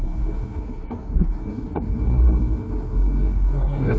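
Car cabin noise while driving: a steady low rumble of engine and tyres that swells briefly in the middle, with a couple of light clicks.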